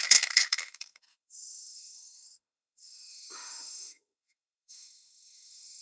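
Aerosol spray-paint can laying a base coat on a canvas: three separate hissing sprays, each about a second long. They are preceded by a short, loud clattering rattle at the start, the can's mixing ball being shaken.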